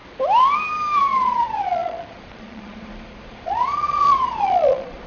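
Young tanuki (Japanese raccoon dog) crying twice, two long whining calls that each rise quickly and then slide down in pitch. It is calling out of loneliness.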